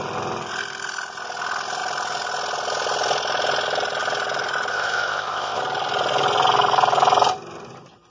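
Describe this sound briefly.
Scroll saw running, its reciprocating blade cutting through thin wood as the piece is steered around sharp turns.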